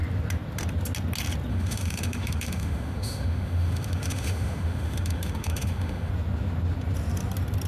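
A small metal blade scraping a wet slate pencil, short crisp scratchy strokes coming in irregular clusters as shavings come off, over a low steady hum.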